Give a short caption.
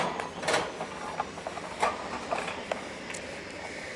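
Sugar glider's claws clicking and scrabbling on the wire bars of its cage as it climbs.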